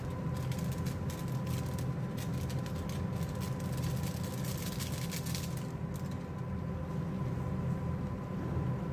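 Chicken and vegetables sizzling and crackling in a pot on a gas stove, the crackle thickest in the middle, over a steady low hum.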